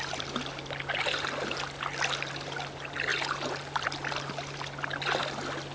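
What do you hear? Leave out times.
Kayak paddle strokes.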